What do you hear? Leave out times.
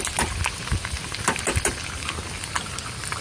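Irregular sharp pops and ticks from a pan of bacon frying in olive oil.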